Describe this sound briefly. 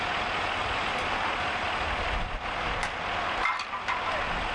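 Fire truck's diesel engine idling steadily at the curb amid street traffic noise.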